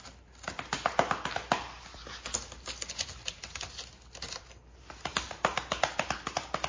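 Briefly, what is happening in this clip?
A hand patting a cat's rump in runs of quick taps, with short pauses between the runs.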